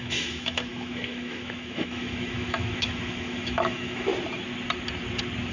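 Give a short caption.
Steel spanner clicking and clinking as it works the mounting nuts of a Delphi fuel injection pump on a Perkins four-cylinder diesel, a step in setting the pump's injection timing. The ticks come singly and irregularly.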